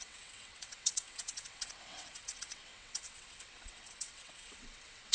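Computer keyboard keys typed in an uneven run of faint clicks. A louder key press near the end commits the entry with the Enter key.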